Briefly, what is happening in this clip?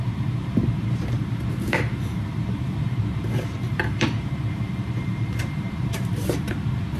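A kitchen knife slicing through a raw sweet potato onto a wooden cutting board.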